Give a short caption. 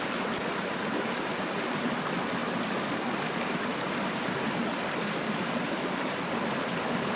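A shallow rocky forest stream rushing over stones.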